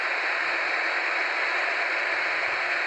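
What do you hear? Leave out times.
Steady rushing jet-engine noise of airliners at the airfield.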